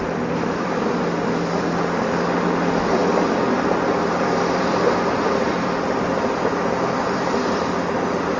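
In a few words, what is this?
rail motorcar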